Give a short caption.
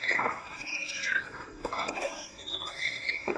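Tennis rally on a hard court.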